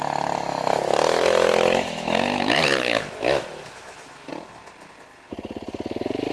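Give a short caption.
Off-road motorcycle engines revving in bursts, the pitch climbing and dropping as a dirt bike works up a wet clay hill climb.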